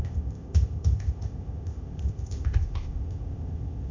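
Typing on a computer keyboard: a quick, irregular run of keystrokes in a few short bursts.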